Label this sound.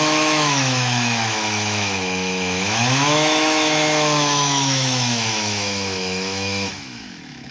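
chainsaw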